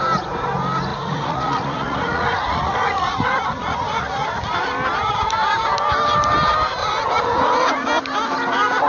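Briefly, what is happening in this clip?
A large flock of brown laying hens calling all at once, many short overlapping calls running together into a steady chorus.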